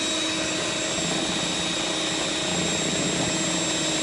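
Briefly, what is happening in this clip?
Electric kitchen mixer running steadily at one speed, its beaters mixing flour and baking powder into cupcake batter, with a constant motor whine.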